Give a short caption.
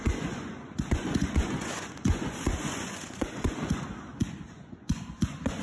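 Aerial fireworks launching and bursting in volleys of sharp bangs, with crackling and a few short whistles between.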